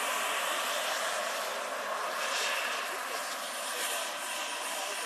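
Scale model Agusta A-109 helicopter's PHT3 model turbine running steadily, a constant high whine over the rush of the turbine and rotor blades as it flies low, swelling briefly about halfway through.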